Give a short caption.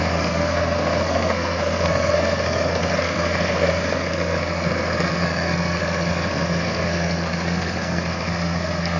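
Kubota DC-105X rice combine harvester running as it cuts and threshes rice.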